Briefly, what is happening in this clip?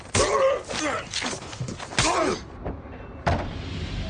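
Two men fighting hand to hand over a pistol: several heavy thuds and knocks of blows and bodies hitting seats, with strained grunts and groans.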